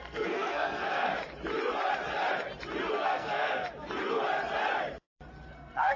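A large crowd chanting and shouting in rhythm, a loud chant about once a second, cutting off abruptly about four and a half seconds in.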